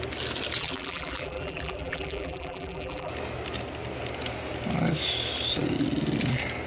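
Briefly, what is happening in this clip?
Scattered faint clicks of small metal lock parts and tools being handled on a workbench, over a steady low hum.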